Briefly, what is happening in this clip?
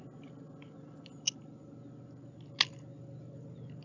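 Scattered small clicks and taps from handling a freshly caught traíra and the lure hooked in its mouth.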